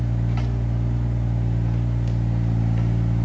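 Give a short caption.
Yanmar ViO17 mini excavator's three-cylinder diesel running steadily, with occasional sharp clicks.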